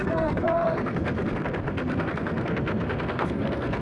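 Wind buffeting the helmet-camera microphone under an open parachute canopy: a loud, rough rush full of rapid, irregular pops.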